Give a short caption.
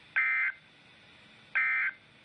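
Three short buzzing data bursts of a NOAA Weather Radio SAME end-of-message code, played through a weather radio's speaker.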